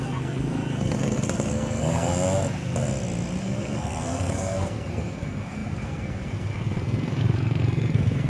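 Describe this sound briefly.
Motorbike engines running as the bikes ride past on a street.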